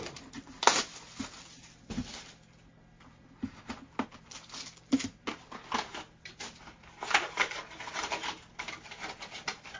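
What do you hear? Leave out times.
A trading-card box being opened and its foil-wrapped card packs handled on a table: irregular tearing, crinkling and light clicks of packaging.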